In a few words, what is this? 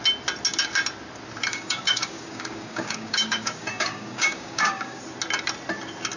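hand tools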